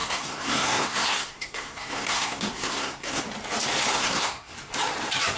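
Latex modelling balloon squeaking and rubbing as it is folded and twisted into another flower petal, in several long stretches with a short break about four and a half seconds in.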